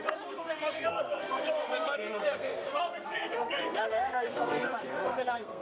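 Many voices talking over one another at once: a crowd's chatter, with no single voice standing out.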